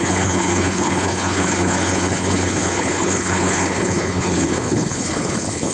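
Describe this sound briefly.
Diesel engine of an INTERQUIP A Series forklift idling steadily.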